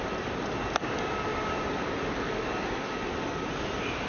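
Steady outdoor traffic and background noise, with a single sharp click about a second in.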